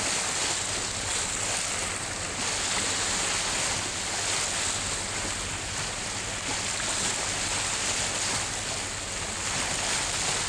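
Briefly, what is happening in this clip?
Choppy sea water washing and splashing around a small boat in a tide rip where two tidal currents collide, with wind on the microphone: a steady hiss with a low hum underneath.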